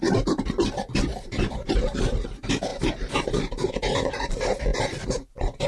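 Brown bears growling and roaring harshly in a continuous, ragged run while play-fighting, with a brief pause near the end.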